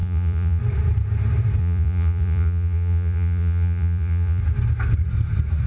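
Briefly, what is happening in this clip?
Chevrolet Nova's engine idling, heard at its dual tailpipes.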